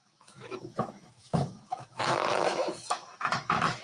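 A hardcover picture book being handled and lowered: a few knocks and rustling, with a louder rush of noise in the middle.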